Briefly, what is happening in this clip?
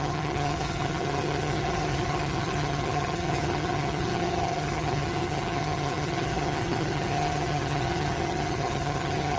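Yağmur YET 510 patpat (two-wheel tractor) engine running steadily under way, heard from the driver's seat, with a steady whine over its low rumble.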